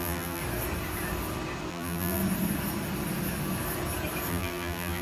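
DMG NEF 400 CNC lathe running a program with no cut, its turret slide traversing along the bed: a steady machine hum with a high hiss that cuts out briefly about one and a half seconds in.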